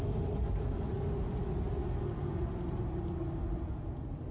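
Vehicle driving: a steady low rumble, with a hum that slowly falls in pitch.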